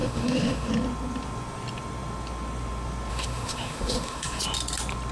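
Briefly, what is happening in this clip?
Small clicks and taps of die-cast toy cars being handled and set against a toy race track's starting gate.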